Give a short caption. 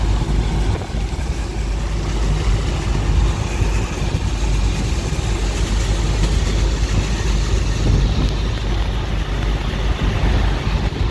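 Car driving on a wet road, heard from inside: a steady low road rumble under a hiss of tyres on the wet surface and wind.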